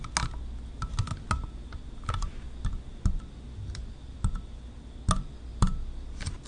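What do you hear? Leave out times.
Clear plastic full-cover nail tips being snapped off their plastic runner one by one: a string of sharp, irregular plastic clicks and snaps, with a few soft knocks as tips are set down.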